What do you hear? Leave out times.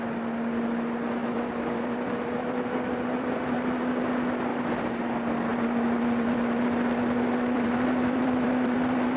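Kawasaki ZX-10R inline-four engine at a steady cruise, with heavy wind rush over the bike-mounted microphone.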